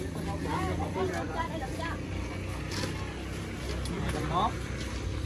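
Indistinct talking among several people, with a steady low rumble of traffic behind it.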